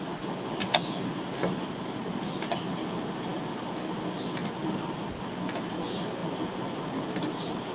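Computer mouse clicking: scattered short clicks about a second apart, some as quick double clicks, over a faint steady room hum.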